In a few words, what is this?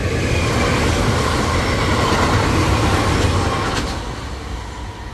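train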